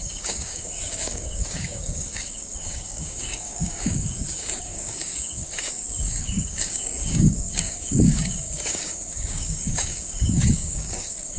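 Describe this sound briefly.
A steady high-pitched insect chorus.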